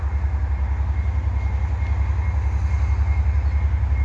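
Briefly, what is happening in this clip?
EMD F59PHI diesel locomotive accelerating a commuter train past.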